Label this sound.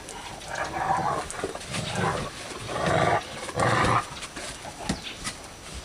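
dog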